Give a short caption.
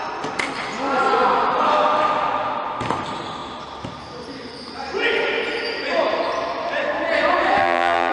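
Indoor futsal play in an echoing hall: ball kicks and bounces, shoe squeaks and shouting voices.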